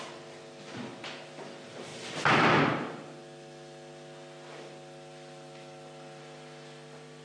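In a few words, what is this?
thud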